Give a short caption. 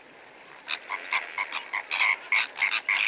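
Several greater flamingos calling at close range while feeding: a dense, continuous chatter of short honking calls.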